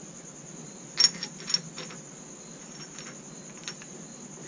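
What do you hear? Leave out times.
Light metallic clicks and rattles of SKS rifle parts being handled and fitted during reassembly.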